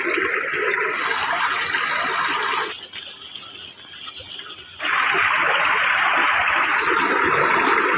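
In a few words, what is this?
stream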